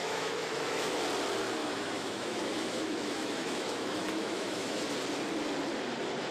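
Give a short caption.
A pack of street stock race cars running at racing speed, many engines overlapping at once, their pitches rising and falling as they pass.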